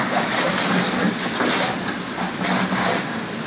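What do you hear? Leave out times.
Zipper on a soft-sided cabin-size spinner suitcase being pulled along in several short strokes.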